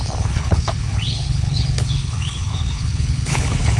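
Outdoor ambience: a steady low wind rumble on the microphone, one sharp snap just under a second in, and a few short high chirps from a bird, some rising, around the middle.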